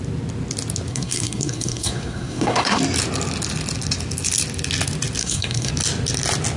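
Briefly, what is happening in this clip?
Clear plastic shrink-wrap being picked at, torn and crinkled off a boxed card deck.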